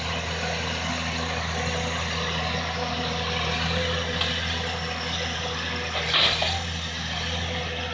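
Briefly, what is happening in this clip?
Timberjack forestry harvester's diesel engine running steadily.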